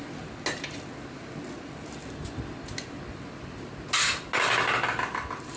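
Kitchen handling noises: a couple of light clicks, then about four seconds in a loud rustling scrape that lasts about a second and a half.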